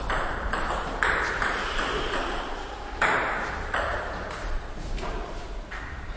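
A table tennis ball clicking off the bats and table in a quick run of sharp hits, roughly two to three a second and thinning out after about five seconds, each with a short echo from the hall. A steady low hum lies underneath.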